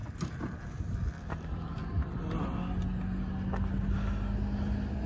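Custom mini bike's engine idling: a low, steady running sound with a few light clicks, and a steady hum that settles in about halfway through.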